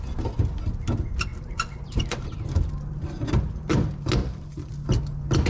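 Irregular sharp knocks and clicks of a hand tool working at screws and nails under a wooden hutch, about one or two a second, some with a metallic ring.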